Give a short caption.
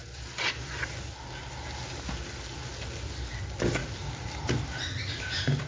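A spatula stirring flour into a wet dough mixture in a plastic bowl: soft, irregular scraping and patter.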